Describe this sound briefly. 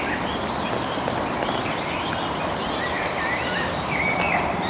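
Songbirds singing in the surrounding trees: many short chirps and warbled phrases over a steady background hiss.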